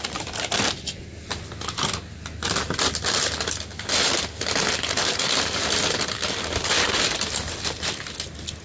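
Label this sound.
plastic bag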